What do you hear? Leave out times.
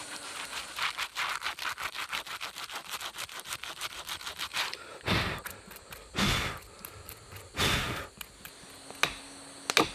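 Hand tool striking wood.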